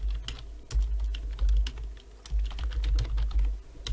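Typing on a computer keyboard: quick, irregular runs of key clicks over dull low thumps.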